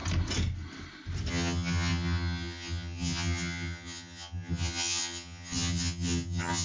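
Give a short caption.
White plastic parts trees from a Revell '80 Jeep Honcho model kit clicking and clattering as they are handled, turned over and set against each other on the workbench, with irregular dull knocks.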